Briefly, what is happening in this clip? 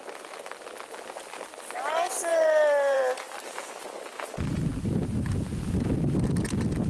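Steady rain falling, an even hiss throughout.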